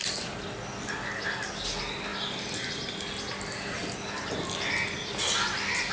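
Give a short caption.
Close-up eating sounds of two people eating rice and curry by hand: wet chewing and lip smacking with scattered short clicks, over a steady low hum.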